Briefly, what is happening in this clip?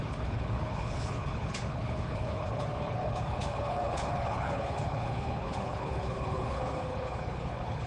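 Hankyu electric commuter train running on the rails with a steady rumble. Its motor whine falls slowly in pitch, a sign that the train is slowing down, and the wheels give a few sharp clacks over the rail joints.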